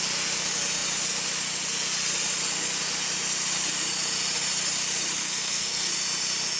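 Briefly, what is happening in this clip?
Wood-Mizer LT40 portable band sawmill sawing through a maple log: the engine running under load with the band blade's steady cutting hiss.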